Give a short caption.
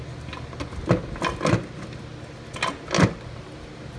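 Light metallic clicks and knocks of bolts and a tool being handled.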